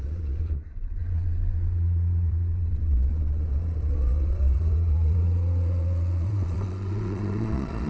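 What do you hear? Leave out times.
The 1917 Hudson Super-Six's six-cylinder engine runs with a steady low drone as the open car drives along.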